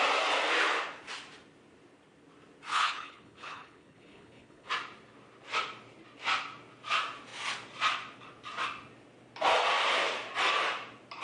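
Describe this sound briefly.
A hand-held block rubbed and scraped over a gritty, dust-covered floor: long stretches of steady scraping broken by pauses.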